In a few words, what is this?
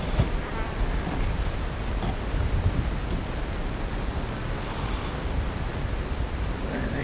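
insects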